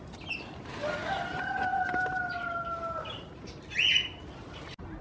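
Goat kid bleating in one long, steady call lasting about two seconds, with short high bird-like chirps around it and a loud brief chirp near the end.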